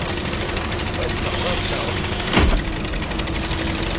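Outboard motor running steadily at trolling speed, with one sharp knock a little past halfway through.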